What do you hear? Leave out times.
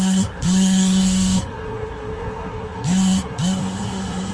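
Street noise with a steady ringing tone that stops and comes back briefly.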